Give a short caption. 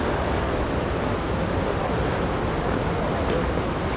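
Insects droning in a continuous high, even buzz over a steady outdoor hiss.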